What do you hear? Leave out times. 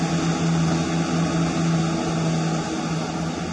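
Hydraulic pump of a radio-controlled CAT 336 scale-model excavator running with a steady hum that dips briefly now and then as the boom, arm and bucket are worked.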